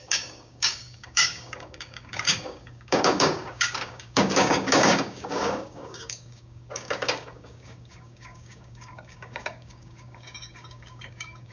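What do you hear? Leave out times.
Steel tools clinking and clanking as a puller and lock tool are worked off a CVT variator pulley.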